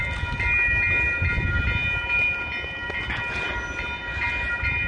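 Railway level-crossing warning bell ringing steadily, about twice a second, with a low rumble underneath.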